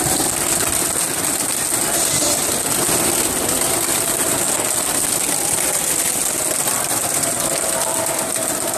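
A flock of domestic high-flying pigeons taking off and circling close overhead, many wings flapping in a dense, continuous patter.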